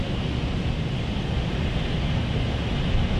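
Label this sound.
jet engine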